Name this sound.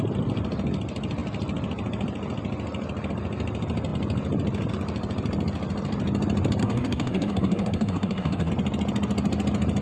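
boat engine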